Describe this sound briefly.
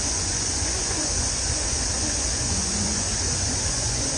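A steady, high-pitched drone of insects, with a faint murmur of voices now and then.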